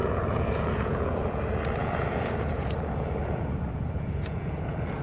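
Steady low drone of a distant engine, with scattered light clicks over it.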